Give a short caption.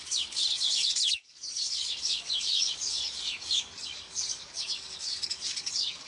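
Ducklings peeping.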